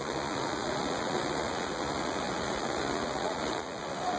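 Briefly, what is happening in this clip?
Steady rush of a small waterfall spilling over shale ledges into a rock plunge pool.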